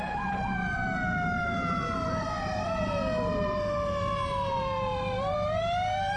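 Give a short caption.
Several fire-truck sirens wail together.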